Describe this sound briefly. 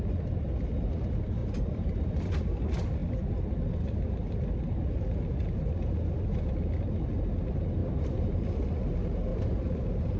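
Steady, loud cabin rumble inside a jet airliner, from the engines and the airflow.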